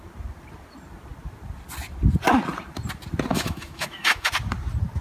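Tennis rally on a hard court: a tennis ball being struck by rackets and bouncing, heard as separate sharp pops after a quiet start. The loudest pop comes about two seconds in, and several lighter ones follow.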